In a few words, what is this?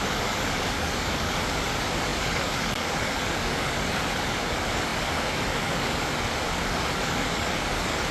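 noise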